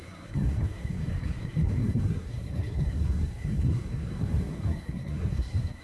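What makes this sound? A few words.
ambient rumble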